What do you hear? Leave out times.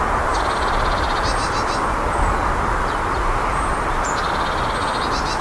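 A small songbird singing.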